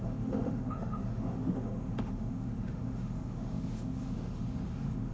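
Steady low room hum with a few faint clicks and taps.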